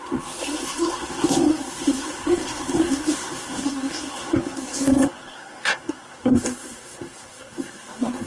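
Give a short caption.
A damp cloth wiping and scrubbing a wet stainless-steel sink and drainboard in two long stretches of rubbing, with a few sharp knocks on the metal in between.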